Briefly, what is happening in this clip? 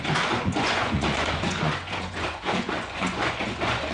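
Honey-and-water mead must, about 30 kg, sloshing heavily inside a lidded plastic fermenting bucket as it is rocked back and forth by hand, with a steady rhythm of sloshes and knocks. The shaking dissolves the unheated honey into the water before the yeast goes in.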